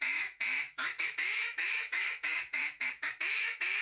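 A Cadence mallard-hen duck call blown in a quick run of short, sharp quacks, about three or four a second. This is the landing call, an invitation to passing ducks to come down and land.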